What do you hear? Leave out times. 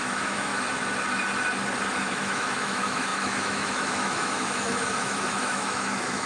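Water Net RO 250 Super commercial reverse-osmosis plant running, its high-pressure pump motor giving a steady, even hum with a constant hiss.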